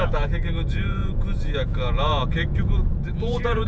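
Men's voices chatting and exclaiming in snatches over the steady low rumble of road and engine noise inside a moving van's cabin.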